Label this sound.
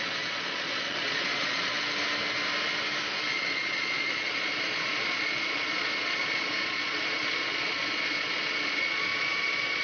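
fire pump engine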